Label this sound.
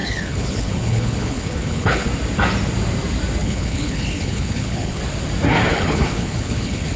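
birds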